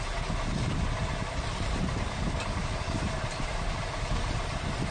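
Steady low rumble of background noise, like a motor running, with faint soft clicks from eating rice by hand and chewing.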